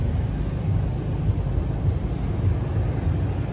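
Street traffic: motorbikes passing, heard as a steady low rumble with no distinct single event.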